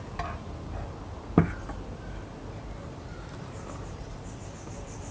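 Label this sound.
sandwich toaster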